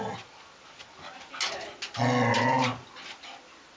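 Kerry blue terrier growling at her own reflection in a mirror, in two rough bouts about a second long each, with a short sharper sound from her just before the second.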